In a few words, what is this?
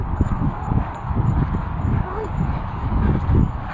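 dog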